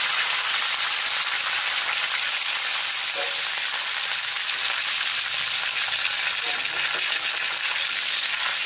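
Curry leaves frying in hot refined oil with panch phoron and dried red chillies in a wok, a loud steady sizzle of the tempering.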